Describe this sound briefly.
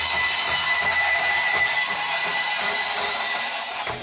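Milwaukee M18 FUEL cordless compact bandsaw running and cutting through 2x2-inch, 1/8-inch-wall square steel tubing, a steady grinding hum of the blade in the metal.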